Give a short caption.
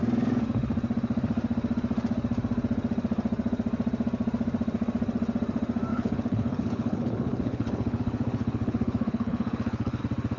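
ATV engine running steadily at an even pitch while being ridden, with no change in speed.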